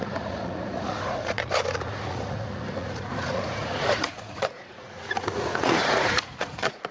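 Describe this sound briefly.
Skateboard wheels rolling over concrete, swelling and fading as the rider carves the ramps. Several sharp clacks of the board hitting and scraping the concrete.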